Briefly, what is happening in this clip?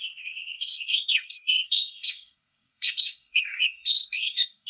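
Oriental magpie-robin (kacer) singing: varied high-pitched whistled and chattering phrases separated by short pauses.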